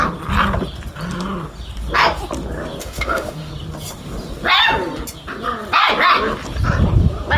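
A litter of six-week-old puppies barking and yapping: several short high yaps at irregular intervals, the loudest about four and five and a half seconds in.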